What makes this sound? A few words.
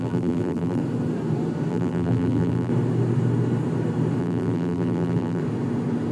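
turboprop engine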